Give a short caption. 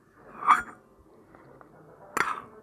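Wooden chopsticks clinking against a stainless steel bowl a few times.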